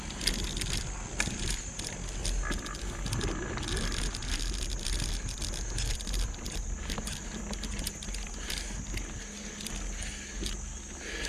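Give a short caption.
Mountain bike riding on a dirt trail, heard through an action camera: wind buffeting the microphone as a steady rumble, with frequent rattles and clicks from the bike over rough ground.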